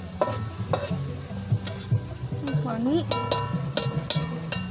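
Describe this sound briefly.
Spatula stirring leafy greens in a wok: frequent clinks and scrapes of metal on the pan over a steady sizzle of frying.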